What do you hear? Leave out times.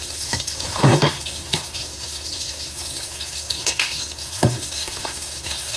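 Kababs frying in oil in a wok.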